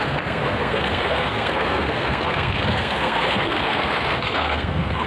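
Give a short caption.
Steady wash of sea waves with wind, an even rushing noise without pauses.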